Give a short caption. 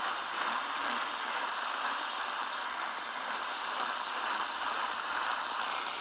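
Steady AM-band static hiss from the speaker of an Eton Elite Traveler portable radio tuned to 1680 kHz, with a weak station barely coming through the noise.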